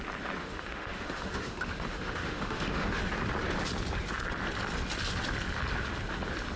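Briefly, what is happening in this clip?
Mountain bike riding down a rough dirt trail: wind rumble on the camera microphone, tyres on dirt and the bike rattling over bumps.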